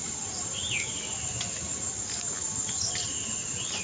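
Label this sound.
insects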